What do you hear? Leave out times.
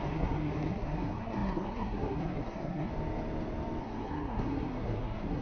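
Tobu 9000 series electric commuter train running at speed, heard from inside the car: a steady rumble of wheels on rail under motor and gear whine whose pitch shifts slowly.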